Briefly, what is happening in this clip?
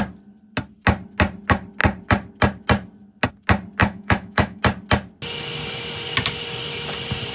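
Brass-faced fret hammer tapping stainless steel frets into an ebony fretboard.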